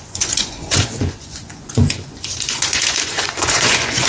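Clear plastic bag crinkling and rustling in irregular crackles as it is handled to get a plastic model-kit sprue out, with a couple of knocks about one and two seconds in.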